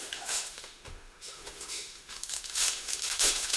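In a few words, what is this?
foil wrapper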